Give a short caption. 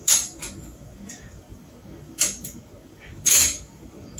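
Sharp clicks and knocks from a new crutch being handled and adjusted.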